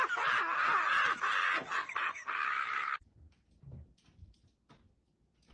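Loud, distorted high-pitched shrieking and yelling that cuts off suddenly about three seconds in. Then it goes quiet apart from a few faint taps and soft thuds.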